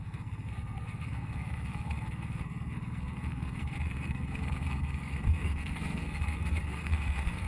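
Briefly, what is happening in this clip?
Motorcycle under way, its engine and the rush of wind growing steadily louder as it picks up speed.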